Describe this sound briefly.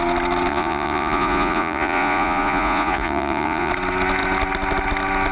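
Kawasaki Ninja 250's parallel-twin engine running hard at high revs, with wind rush at the tail-mounted camera.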